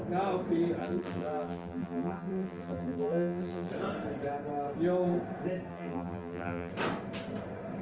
Frohnhausen, Essen, Deutschland - zum postreiter
zum postreiter, wiesbadener str. 53, 45145 essen
Essen, Germany, May 2010